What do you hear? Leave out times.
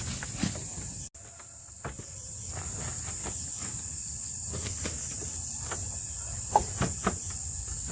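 Steady, high-pitched chorus of forest insects, with scattered short knocks and rustles of handwork over it.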